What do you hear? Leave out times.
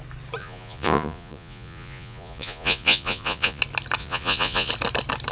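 Food-preparation handling sounds: a few separate sharp knocks of a spoon, bottle and jars against a steel bowl and table.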